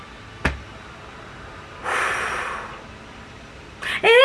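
A woman's audible breath about two seconds in, then near the end a loud, drawn-out whimpering moan that wavers in pitch.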